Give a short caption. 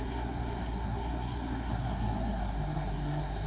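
Kubota tractor's diesel engine running steadily while it tills a muddy paddy field, with a pitched whine above the low engine note.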